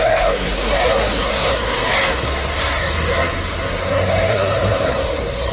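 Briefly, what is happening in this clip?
Mini X8 multirotor's eight small brushless motors (DYS 1306, 3100kV) and propellers whining in flight.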